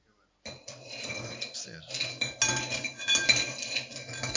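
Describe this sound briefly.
Draw balls clinking and rattling against a glass bowl as they are stirred.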